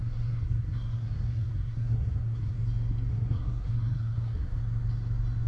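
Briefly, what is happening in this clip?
Small pickup truck driving: steady engine and road rumble with a constant low hum.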